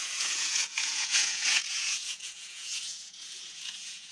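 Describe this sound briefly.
Steel Japanese plastering trowel scraping across wet lime putty render, pressing and smoothing it onto a wall.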